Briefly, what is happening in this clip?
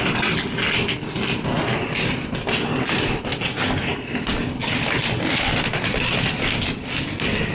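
A cat scrabbling and pouncing on a hardwood floor while batting a loose cord: irregular light taps, scrapes and rustles.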